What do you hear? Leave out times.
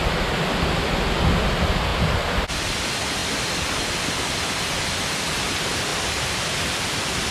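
Rushing water of a mountain gorge stream and waterfall, a steady even hiss.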